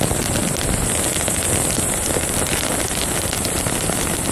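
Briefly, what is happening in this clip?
Wood campfire of upright split logs crackling, with irregular sharp pops over a soft steady hiss of flame. Behind it, a steady high-pitched chirring of grasshoppers runs throughout.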